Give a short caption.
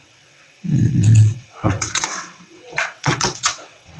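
Computer keyboard keystrokes and mouse clicks, scattered and irregular.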